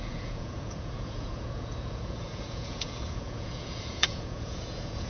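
Steady low rumble of a car heard from inside the cabin, with a few faint clicks.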